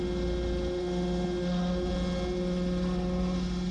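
Pressure washer running steadily: a constant engine hum with a hiss of water spray over it.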